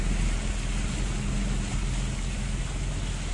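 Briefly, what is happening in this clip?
Inside a car driving through a flooded street in the rain.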